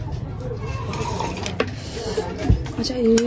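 Eating at the table: a metal fork and spoon scraping and clicking against a ceramic plate of tea leaf salad, with two sharp clicks, the second about a second after the first. A person's voice sounds briefly near the end, louder than the utensils.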